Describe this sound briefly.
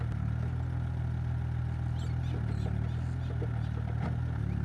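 Hitachi EX30 mini excavator's diesel engine running steadily under hydraulic load as the machine levers itself onto a truck bed, its note shifting a couple of times as the hydraulics are worked.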